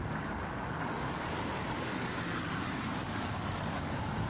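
Steady road traffic noise: an even rush of vehicles on a busy city street, with no distinct events.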